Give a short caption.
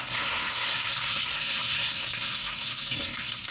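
Bacon frying in a pan.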